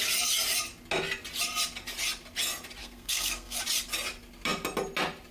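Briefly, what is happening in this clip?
A metal utensil, most likely a spatula, scraping across a hot flat-top griddle plate to spread a thin layer of peanut oil, in a run of short scraping strokes.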